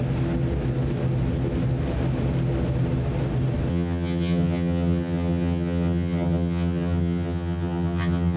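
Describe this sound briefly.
ATR 72 twin-turboprop airliner taxiing, heard from inside the cabin: a steady drone from the engines and propellers, a hum of several steady low tones over a rumble.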